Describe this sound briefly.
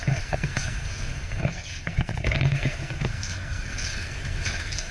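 Riding inside a school bus: a steady low engine and road rumble with a hiss, and frequent small rattles and clicks from the bus body and seats.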